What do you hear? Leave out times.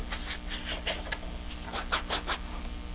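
Paper edges being dabbed and rubbed with an ink pad, making a run of short, dry scuffing strokes.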